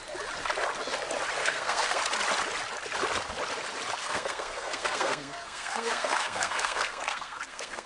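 A crowd of pelicans splashing in shallow water as they scramble for thrown fish scraps: dense, continuous splashing with a short lull about five and a half seconds in.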